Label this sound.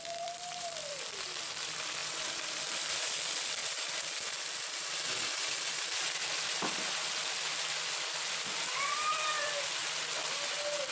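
frying food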